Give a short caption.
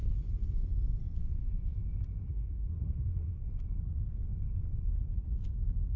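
Low, steady rumble of vehicle and road noise from slow-moving, congested car and motorbike traffic, with a few faint short high tones and clicks.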